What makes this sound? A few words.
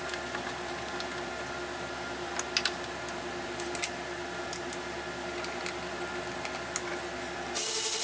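ratchet wrench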